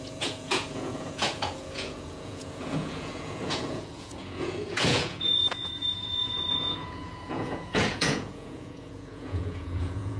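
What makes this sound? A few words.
train door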